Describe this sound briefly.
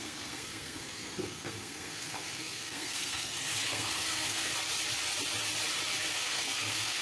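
Chopped onions and green chillies sizzling as they hit hot oil in a kadai and fry, with a metal spoon scraping and stirring them.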